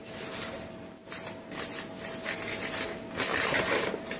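Sheets of paper rustling faintly as they are leafed through and picked up, loudest a little past halfway.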